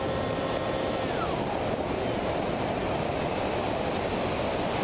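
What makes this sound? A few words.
RC airplane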